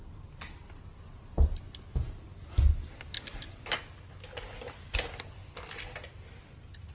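Plastic toy dinosaur figures being handled: a few dull thumps about one and a half to three seconds in, then a scatter of light plastic clicks and clacks as the figures knock together.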